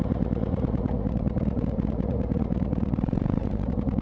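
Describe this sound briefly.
BMW R1200GS's boxer-twin engine running as the bike is ridden off-road over rough dirt and sand, with a few sharp knocks from the bike over the rocky ground.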